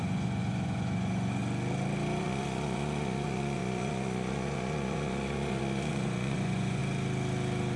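Harley-Davidson touring motorcycle's V-twin engine revved in first gear while the clutch is slipped to meter power to the rear wheel. The revs climb about one and a half seconds in, hold steady, and drop back near the end.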